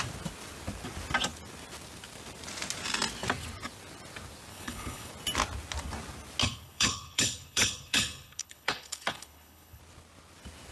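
Claw hammer striking a steel pry bar to drive it behind siding boards and pry them off the wall. Scattered knocks give way to a quick run of sharp metallic strikes about two-thirds of the way in.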